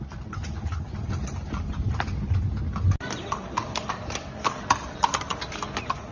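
Horse hooves clip-clopping as a pair of carriage horses walk on hard paving. For the first half there is a low rumble with only faint hoof clicks, heard from the moving carriage; after a sudden cut the hoof strikes come crisp and close, several a second.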